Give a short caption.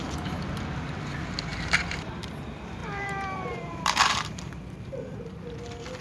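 Hungry cats meowing to be fed: about four drawn-out meows, each falling in pitch, spread through the stretch. Between them come scattered sharp clicks and rattles as food is handled.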